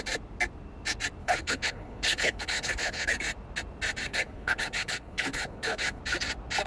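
Spirit box app on a phone, its speaker putting out short bursts of hissing, radio-like static that cut on and off several times a second as it sweeps.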